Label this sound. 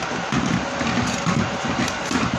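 wooden board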